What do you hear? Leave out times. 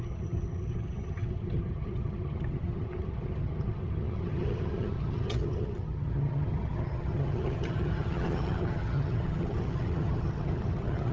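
Street traffic heard from a moving bicycle.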